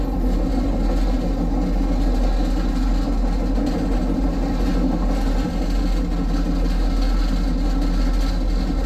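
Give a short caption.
Moving train running steadily along the track, with a constant engine drone and a low rumble.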